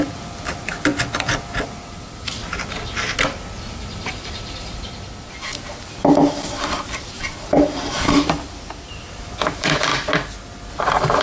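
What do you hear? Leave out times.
Small metal-on-metal clicks and clinks from rusty old lighter parts being pried apart with tweezers and a screwdriver. The clicks are scattered and sharp.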